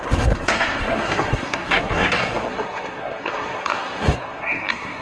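Ice hockey play heard from the goalie's body mic: sticks, pads and skates knocking several times, then a heavy thud about four seconds in. Just after it, a referee's whistle sounds a short high blast that trails off, stopping play for a penalty.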